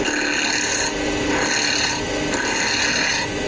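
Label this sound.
wood lathe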